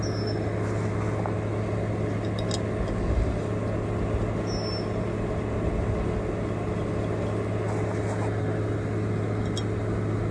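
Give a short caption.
Steady hum of a portable electric fan running, with a constant low drone and a steady mid tone.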